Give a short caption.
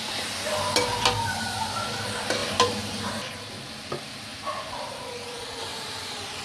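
Chowmein noodles and vegetables sizzling in a hot wok as they are stir-fried together.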